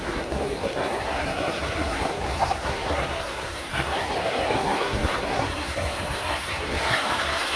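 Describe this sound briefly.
High-pressure washer jet spraying a bare Land Rover Defender chassis: a continuous rough hiss of water striking the metal frame, swelling and fading as the lance moves.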